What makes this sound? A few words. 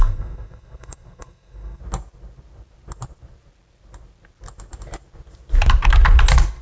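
keyboard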